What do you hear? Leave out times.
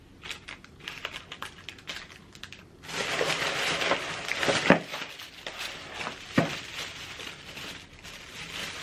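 Plastic wrapping crinkling as it is handled.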